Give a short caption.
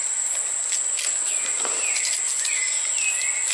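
Steady high-pitched insect drone with short chirping calls repeating over it, and a few sharp crackles as the dry lower leaves are peeled off a pineapple crown by hand.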